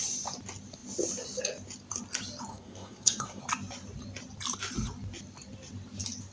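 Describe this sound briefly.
Person chewing pani puri.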